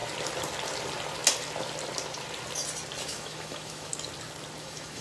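Batter-coated naan shallow-frying in hot oil in a nonstick pan: a steady soft sizzle with scattered small crackles, and one louder click about one and a half seconds in.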